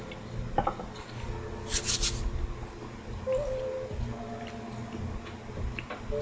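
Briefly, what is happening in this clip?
A person quietly tasting a sip of whiskey: faint mouth and swallowing sounds.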